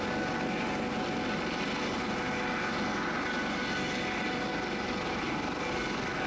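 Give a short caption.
Light propeller aircraft engine, a steady drone holding one pitch throughout.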